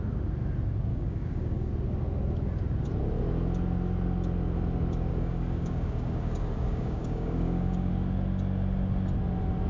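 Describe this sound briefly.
Small scooter engine running at low road speed, its pitch rising and falling a few times as the throttle is opened and eased, over a steady low rumble of wind on the microphone.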